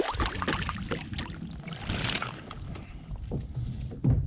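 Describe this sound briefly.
A hooked bass splashing and thrashing at the surface beside a kayak as it is reeled in and landed.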